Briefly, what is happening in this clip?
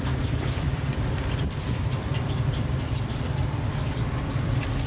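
Busy street-market background noise, dominated by a steady low rumble of engines and traffic.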